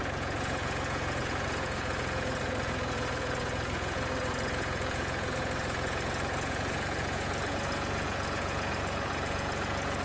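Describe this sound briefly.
Massey Ferguson 231 tractor's diesel engine running steadily under the driver's seat as the tractor drives along, with a steady whine over the low rumble.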